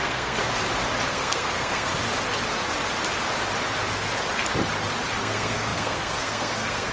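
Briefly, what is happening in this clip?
Steady rain falling, an even continuous hiss with a few sharper drop ticks here and there.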